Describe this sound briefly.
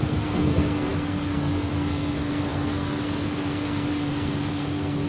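Interior noise of an Alexander Dennis Enviro400 hybrid double-decker bus on the move.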